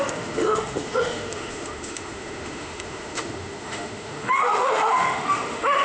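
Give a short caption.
Stray dogs barking in short bursts.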